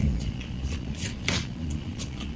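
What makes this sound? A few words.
trading cards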